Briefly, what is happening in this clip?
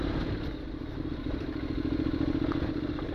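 Honda NC750X DCT motorcycle's parallel-twin engine running at low, steady revs as the bike rolls slowly over a loose gravel lane, with a few faint ticks over the engine note.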